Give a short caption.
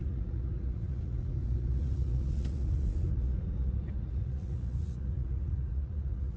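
Steady low rumble of a car driving on a paved country road: tyre and engine noise.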